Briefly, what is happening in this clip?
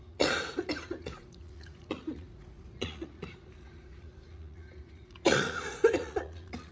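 Soapy water in a plastic basin sloshing, trickling and dripping as a baby monkey is washed and lathered by hand.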